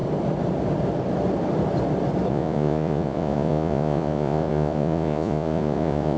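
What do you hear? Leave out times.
Steady engine and airflow noise inside an airliner cabin in flight: a constant rush with a low hum and no change in level. A few faint clicks sound over it.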